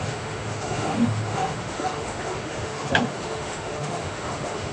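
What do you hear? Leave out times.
Hamsters moving about in a wire-mesh cage: small, scattered clicks and rustles in the bedding and against the wire.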